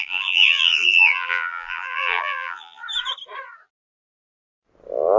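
A flock of gulls calling: many overlapping high, squealing calls that glide up and down for about four seconds. After a brief silence a single louder, lower call starts near the end.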